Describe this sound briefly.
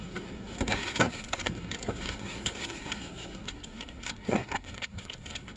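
Irregular metal clanks, knocks and rattles as an outdoor air-conditioner unit is pulled apart by hand for scrap.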